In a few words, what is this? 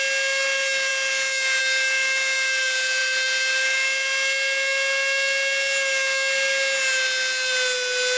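rotary tool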